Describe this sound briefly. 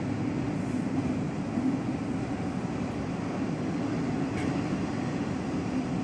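Metro train of the 81-760/761 "Oka" type running at a steady speed, heard from inside the passenger car: a loud, even rumble with a few faint clicks.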